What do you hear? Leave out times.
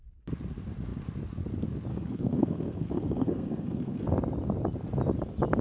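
Loaded touring bicycle rolling along a paved path.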